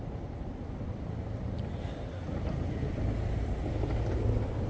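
A car driving past on a cobbled street, a low engine and tyre rumble that grows louder from about halfway through and is loudest near the end.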